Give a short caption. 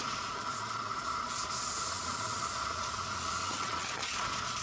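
Paper inner sleeve rustling and scraping as a vinyl LP is slid out of it.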